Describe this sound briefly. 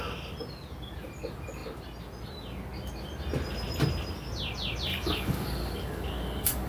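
Small birds chirping in the background.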